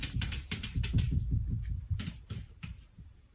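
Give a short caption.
A cat's paws batting at a standing mirror.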